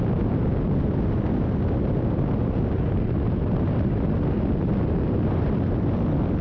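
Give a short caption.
Wind buffeting the microphone over a Harley-Davidson motorcycle's V-twin engine running at a steady cruise. The noise is loud and even, with no sharp changes.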